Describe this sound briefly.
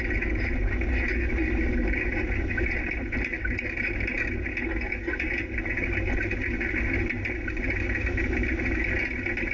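Engine of an off-road vehicle running at a fairly steady pace, heard onboard as it drives along a rough dirt track, with low rumble from the ground and the ride.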